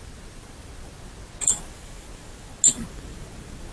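Two sharp computer mouse clicks about a second apart, against near silence.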